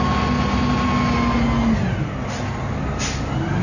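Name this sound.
dump truck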